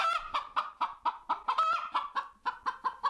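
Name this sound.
chicken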